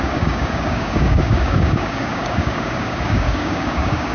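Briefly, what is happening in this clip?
Moving air buffeting the microphone.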